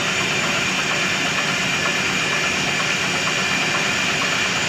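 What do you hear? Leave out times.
XY-OQ-7000A automatic napkin tissue folding machine running steadily, an even mechanical noise with a faint steady high tone through it.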